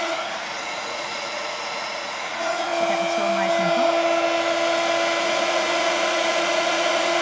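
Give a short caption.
Handheld craft heat gun blowing steadily as it melts embossing powder on a card.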